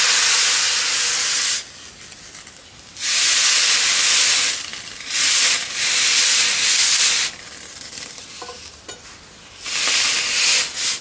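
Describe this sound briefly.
Hot forged steel machete blade being quenched in a trough of water, hissing and sizzling in several bursts as it is dipped and moved through the water.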